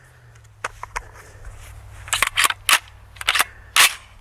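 Sharp metallic clicks and clacks from a JTS AR12 semi-auto shotgun being handled, its action and gas parts worked by hand. There are two clicks about a second in, then a quicker run of about seven between two and four seconds.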